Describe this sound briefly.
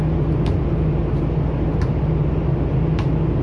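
Ship's engine and machinery running, a steady low drone with a constant hum, with scattered sharp taps and knocks on top.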